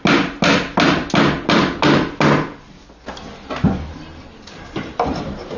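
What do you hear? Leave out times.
Hammer driving timber wedges into the joints under the treads of a pine staircase.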